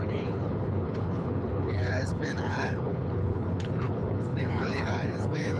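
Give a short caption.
Steady road and engine noise inside a moving car's cabin.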